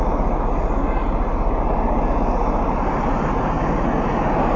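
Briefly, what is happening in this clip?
City road traffic heard from a stopped motorcycle at an intersection: cars pass one after another, each a swell of engine and tyre noise that rises and fades, over a steady low rumble.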